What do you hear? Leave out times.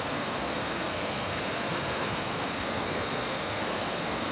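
A 46-metre waterfall in spate pouring over rock: a steady, loud rush of water.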